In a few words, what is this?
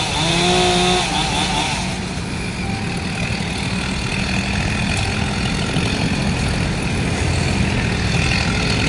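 chainsaw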